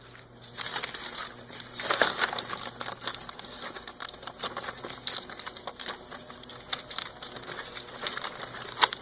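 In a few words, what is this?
paper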